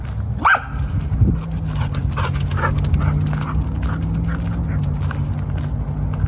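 A Samoyed gives one short, high bark about half a second in. After it come the crunching footsteps of the dog and the walker on the leaf-littered dirt trail.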